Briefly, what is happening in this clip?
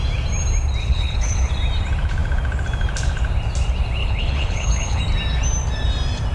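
Several birds singing and calling in woodland: many short high chirps.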